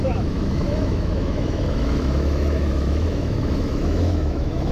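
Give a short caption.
Police motorcycle engine running as it rides along, with heavy wind rush on the helmet-camera microphone.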